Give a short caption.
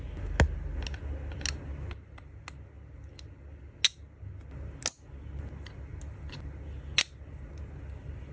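Stickers being picked and peeled off a plastic sticker sheet with tweezers and pressed on by hand: a run of small crackles, scrapes and sharp clicks.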